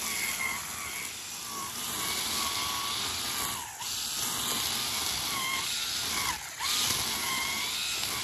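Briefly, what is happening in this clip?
24V DC electric brush cutter's motor whining at high speed as it cuts grass.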